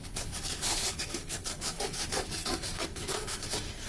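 Quick, repeated rasping strokes of a tool working across cardboard, several a second.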